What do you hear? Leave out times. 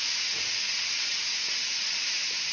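Grated radish with salt and turmeric frying in olive oil in a pan, a steady sizzle.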